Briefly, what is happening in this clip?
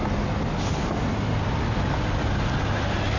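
Steady outdoor background rumble with a hiss over it. No distinct events stand out.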